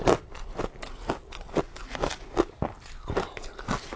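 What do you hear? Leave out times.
Close-miked biting and chewing of matcha-flavoured powdery shaved ice.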